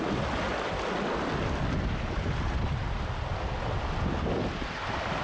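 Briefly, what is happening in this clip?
Wind buffeting the microphone in uneven gusts, over the wash of choppy water.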